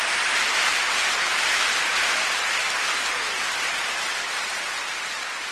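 Audience applause as a sung final note breaks off, an even clatter of clapping that fades gradually.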